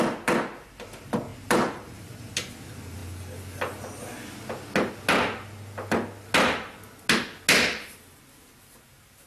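A small hammer tapping a paintless-dent-repair tap-down punch against a car's fender, knocking down a high spot in the sheet metal. A quick run of about six sharp taps, a pause of a few seconds, then about seven more.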